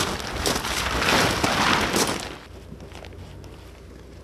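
A large tent's coated fabric rustling and flapping as it is shaken out and spread over the ground. It stops about two and a half seconds in, leaving a few faint ticks and crunches.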